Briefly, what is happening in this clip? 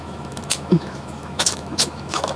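Cooked blue crab shell cracked, snapped and pulled apart by hand, giving irregular sharp cracks and crunches.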